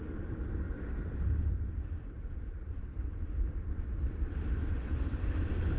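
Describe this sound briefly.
Wind rushing over the microphone of a camera mounted on a paraglider in flight.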